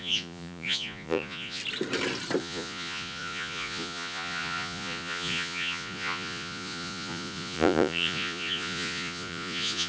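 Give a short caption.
Water running from a tap while a metal cooking pot and its lid are scrubbed and rinsed by hand.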